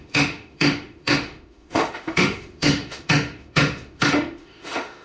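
Hammer and chisel chipping out the mortar that holds a door frame in the wall: steady blows about two a second, each with a short metallic ring, pausing briefly before a last blow near the end.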